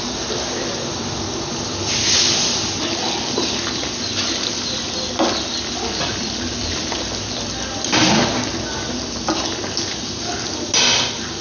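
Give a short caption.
Broth simmering in a metal wok while Chinese cabbage leaves are piled in, with scattered small clicks and knocks.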